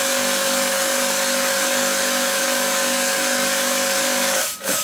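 Electric pressure washer with its housing removed, motor and pump running with a steady hum under the hiss of the water jet; the owner calls the unit faulty and says water spills out of it. Near the end the sound breaks into rapid pulses, about four a second.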